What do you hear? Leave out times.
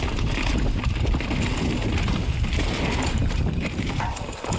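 Wind blowing on the microphone of a mountain bike speeding down a dirt forest trail, with the tyres rolling over dirt and leaves and the bike rattling over bumps in short knocks.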